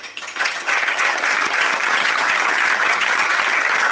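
Audience applauding, starting right away and swelling within about a second into steady clapping.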